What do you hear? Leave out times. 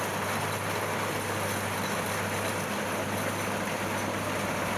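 Kubota DC60 rice combine harvester's diesel engine running steadily as the machine drives through the field: an even, low drone.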